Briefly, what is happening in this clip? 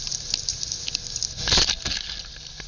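Underwater recording.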